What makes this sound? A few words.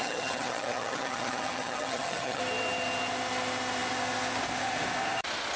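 fire truck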